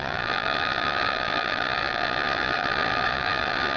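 Handheld craft heat gun switched on with a click, its motor quickly spinning up to a steady whine over a constant rush of hot air, blowing onto a thick acetate flower to soften it.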